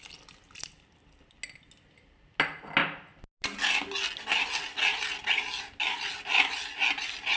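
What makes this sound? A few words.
spoon and pan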